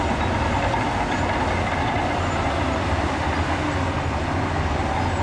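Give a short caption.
Heavy diesel earthmoving machinery working.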